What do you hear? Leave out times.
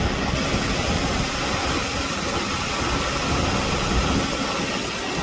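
1999 GMC K1500 Suburban's 5.7-litre V8 idling steadily. It runs smooth and quiet on a new driver's-side exhaust manifold that replaces a cracked one.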